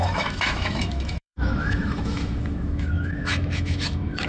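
An animal's short wavering call, three times, over a steady low hum, with light clicks and rattles of matchboxes being handled during the second half.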